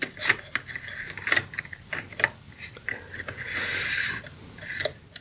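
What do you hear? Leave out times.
Ballpoint pens and mechanical pencils clicking and clattering against one another as a hand shuffles them around in a cologne gift box.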